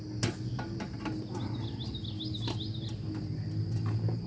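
Scattered knocks and taps, about six in all, from a man climbing an aluminium articulating ladder onto a corrugated metal roof. They sit over a steady low hum and a steady high insect drone. Quick bird chirps come in through the middle.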